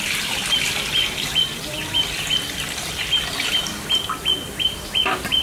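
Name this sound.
bird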